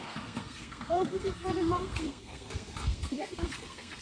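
A voice says a short "oh", with more speech-like sounds for about a second after it. Two low knocks follow about three seconds in.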